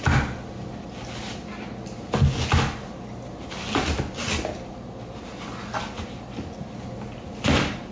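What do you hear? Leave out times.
Large kitchen knife cutting a watermelon into wedges on a cutting board: a series of irregular sharp knocks as the blade comes down on the board.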